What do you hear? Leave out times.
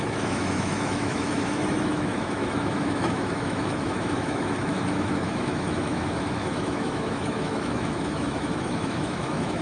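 Diesel engine of a Doosan 340 crawler excavator running steadily under working load, a constant drone with a steady hum.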